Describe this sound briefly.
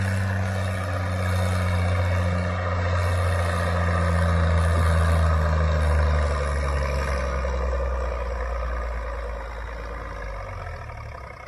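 Vintage farm tractor engine pulling a weight-transfer sled at full throttle. Its low steady note slowly drops in pitch as the engine lugs down under the growing load.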